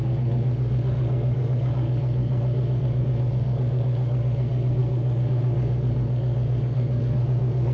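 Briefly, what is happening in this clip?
1998 Jeep Grand Cherokee's 5.2L Magnum V8, bored out to 5.3L, idling loud and steady as it warms up from a cold start. It runs through long-tube headers, no catalytic converter and a 3-inch exhaust with a Flowmaster Super 44 muffler.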